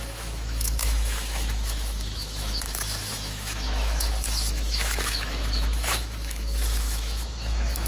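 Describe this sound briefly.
Leafy greens being picked by hand: stems snapping and leaves rustling in scattered sharp clicks, over a steady low rumble.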